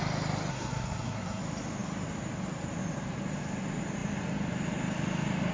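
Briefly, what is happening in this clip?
Road traffic passing by.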